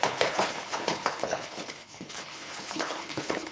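Irregular rustling and light taps of paper being handled as a rolled diamond-painting canvas is unwrapped.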